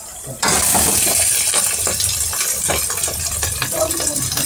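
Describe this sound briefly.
Pork frying and sizzling in a pan, stirred with a utensil that scrapes and clinks against the metal.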